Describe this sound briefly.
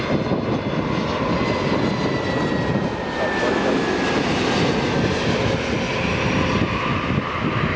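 Airbus A321 airliner's jet engines running on final approach and landing: a continuous jet roar, with a thin whine that falls in pitch as the aircraft passes.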